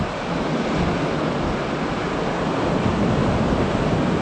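Gulf of Mexico surf breaking and washing up a sand beach in a steady wash, with wind gusting on the microphone.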